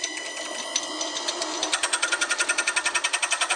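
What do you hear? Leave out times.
Wood lathe running while a scraper made from a file, held on the cross slide, cuts an out-of-round rowan-wood blank on the faceplate.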